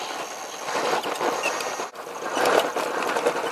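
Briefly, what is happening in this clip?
1/10-scale RC rock crawler's small electric motor and geared drivetrain whirring as it crawls over gravel and rock, with the tyres crunching on the stones.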